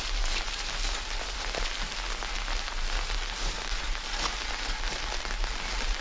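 Heavy rain falling steadily, with many separate drops striking close by, over a low rumble.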